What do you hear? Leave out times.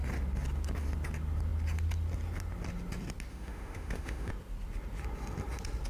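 Small figurine handled in the fingers close to the microphone: an irregular run of soft, sharp clicks and light scratches.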